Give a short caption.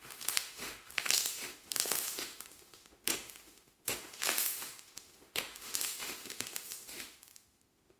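Hands squeezing and pressing thick fluffy slime with foam beads mixed in, making runs of crackly, squishing noise as trapped air pops.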